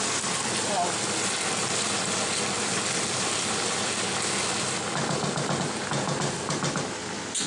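Stir-fried minced pork with basil sizzling in a hot frying pan as a wooden spoon stirs it, a steady crackling hiss; about four and a half seconds in, a low murmuring voice joins.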